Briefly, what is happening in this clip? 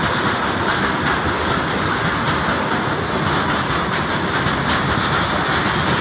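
Long freight train of hopper wagons rolling past close by on a short steel girder bridge: a steady, loud rumble and clatter of wheels over the rails. Short, high-pitched wheel squeals come and go throughout.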